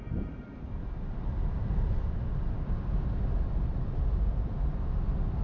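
Land Rover Defender 110 driving, heard from inside the cabin: a steady low rumble of engine and tyre noise, growing louder about half a second in, as the vehicle runs through a road tunnel.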